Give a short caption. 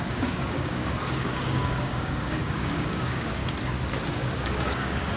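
Takoyaki batter sizzling steadily in the round moulds of a hot takoyaki griddle, with background voices.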